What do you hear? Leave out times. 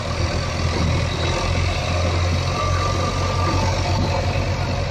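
A low, steady motor-like hum that drops out briefly a couple of times, with scattered sharp clicks and knocks.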